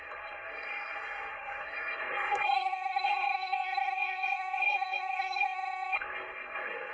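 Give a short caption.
Xiegu X6100 transceiver's speaker receiving the busy 40 m band: hiss and garbled single-sideband voices sliding in and out of tune as the dial is turned.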